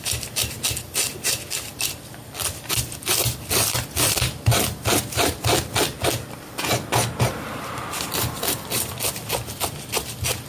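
Kitchen knife scraping the scales off a threeline grunt (isaki), the blade run from tail to head in quick rasping strokes, about three to four a second, with fewer strokes for a while in the second half.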